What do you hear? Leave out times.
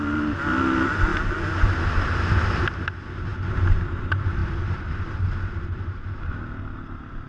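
Dirt bike engine revving hard through two full-throttle runs, its pitch climbing and dropping as the gears go up, with wind rushing over the microphone.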